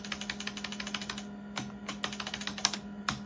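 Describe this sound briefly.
Keys typed on an IBM PC/AT keyboard: single sharp clicks and a few short quick runs of keystrokes, over a steady low hum.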